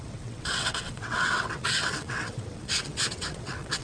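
Felt-tip marker rubbing on coloring-book paper: a quiet run of short back-and-forth coloring strokes, starting a little over half a second in.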